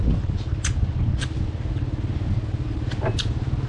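A steady low rumble runs throughout, with a few sharp clicks and smacks of someone chewing food up close.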